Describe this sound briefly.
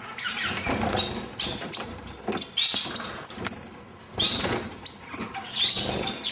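A flock of star finches chirping, many short high calls overlapping almost without a break, with scattered sharp clicks among them.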